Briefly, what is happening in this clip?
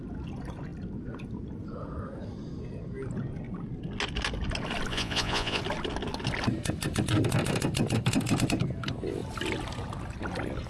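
Shallow water sloshing and splashing as an aluminium dinghy is hauled onto its boat trailer.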